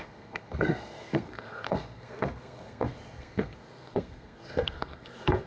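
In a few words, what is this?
footsteps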